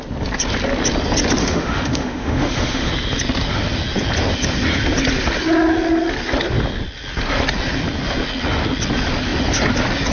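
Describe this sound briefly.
Mountain bike descending a dirt trail: tyres rolling over dirt and rocks, with the bike rattling and clattering over the bumps, steady with a few brief lulls.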